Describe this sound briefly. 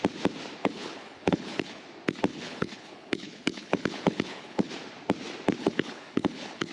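A Woah Nelly 49-shot fireworks cake firing loudly.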